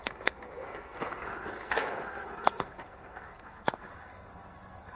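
Handling noise from a camera being moved and repositioned: rustling and scraping, with several sharp clicks scattered through.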